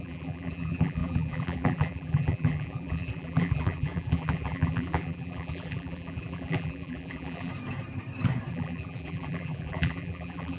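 Scattered knocks and taps as raw sirloin steaks are handled and flipped on a wooden cutting board, over a steady low mechanical hum.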